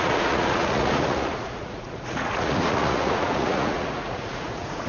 Soundscapes > Urban
WATRSurf-Gulf of Mexico small waves breaking on beach, seagulls, Perdido Pass, morning QCF Gulf Shores Alabama Zoom H1n
Early morning surf at Perdido Pass, Alabama. Summer. waves, wind, nearby traffic, birds